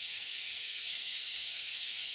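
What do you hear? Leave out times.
A large flock of small birds chattering together, heard as a dense, steady high wash of overlapping calls with faint chirps.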